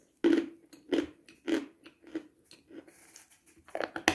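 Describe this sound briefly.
Dry chalk being bitten and chewed close to the microphone.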